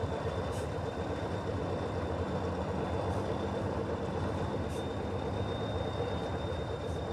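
Tatra 815 six-wheel-drive trial truck's diesel engine running steadily under load as the truck crawls up a dirt bank, with a few faint ticks on top.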